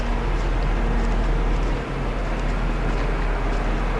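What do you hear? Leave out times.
Steady low rumble with a faint, even machine hum over it.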